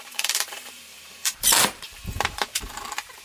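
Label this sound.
nail gun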